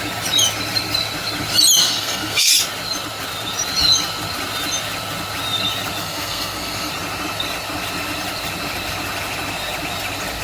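Wild parrots (rainbow lorikeets and galahs) chirping and screeching, with two harsh screeches about one and a half and two and a half seconds in, the second the loudest. Under them runs the steady faint hum of a Sooway SW200 3D printer at work.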